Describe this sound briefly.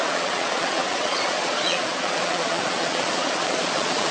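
Hawkesbury River floodwater rushing and churning around submerged trees: a steady, continuous noise of fast-flowing water.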